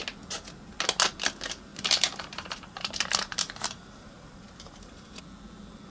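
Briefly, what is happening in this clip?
Foil candy-powder packet from a Popin' Cookin' DIY candy kit being handled, crinkled and torn open, in several bursts of crackling with short pauses between.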